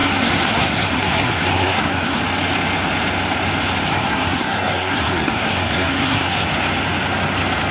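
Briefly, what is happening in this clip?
Kubota KAR75 crawler combine harvester running steadily while cutting and threshing rice, its engine hum under a dense mechanical rush.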